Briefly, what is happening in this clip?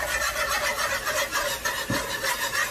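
Wire whisk beating a creamy butter sauce in a ceramic-coated skillet: rapid scraping strokes against the pan in two bouts with a short pause between.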